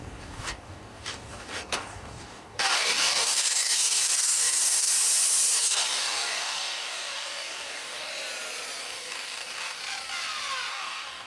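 Corded circular saw starts sharply about two and a half seconds in and cuts through a wooden 4x4 post for about three seconds. It is then released, and the blade winds down with a falling whine over several seconds. A few light knocks and handling clicks come before the cut.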